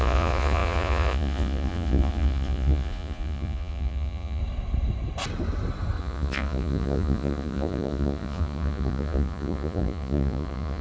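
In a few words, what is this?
heavy machinery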